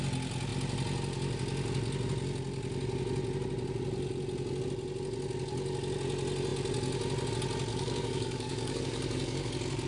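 1987 Honda CBR600F Hurricane's inline four-cylinder engine idling steadily.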